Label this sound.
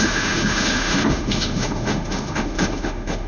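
kitchen faucet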